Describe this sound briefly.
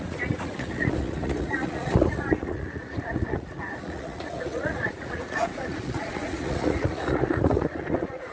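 Strong gusting wind buffeting the microphone on a sailboat running before the wind, a low rumble that swells and eases with the gusts, over the rush of breaking waves and wake past the hull.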